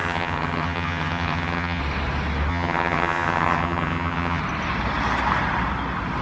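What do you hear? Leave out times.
Cars driving along a road one after another.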